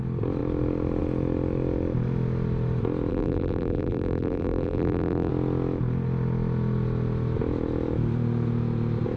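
Yamaha Jupiter MX underbone motorcycle's single-cylinder four-stroke engine running under way, heard from the rider's seat. Its note holds steady, then changes in sudden steps several times.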